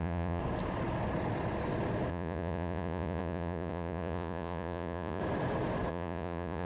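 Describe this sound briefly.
A yard of utility bucket trucks idling together, a steady engine rumble with a faint steady whine over it.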